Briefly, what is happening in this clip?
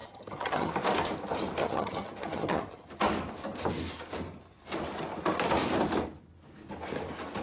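Thin plastic 10-inch pop protector and plastic tray crinkling, scraping and clicking in irregular bursts as a boxed figure is worked into the protector.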